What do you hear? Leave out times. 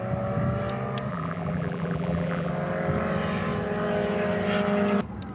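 Several midget race car engines running hard as the cars lap past, their notes climbing and dropping through the gears and overlapping.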